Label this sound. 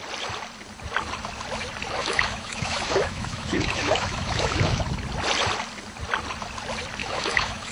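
footsteps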